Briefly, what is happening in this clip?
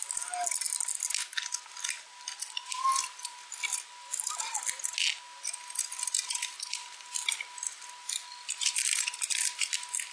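Screwdriver and screws clicking and rattling against the metal chassis of an HP4275A LCR meter as it is screwed back together.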